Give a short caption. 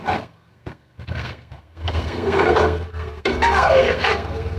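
A spatula stirring and scraping a thick curry around a metal karahi, in uneven rasping strokes with short pauses early on. A steady low hum sits underneath for most of the time.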